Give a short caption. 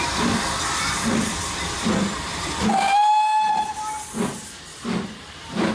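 Double-headed GWR Castle class 4-6-0 steam locomotives, 5043 Earl of Mount Edgcumbe leading 7029 Clun Castle, pulling away under steam.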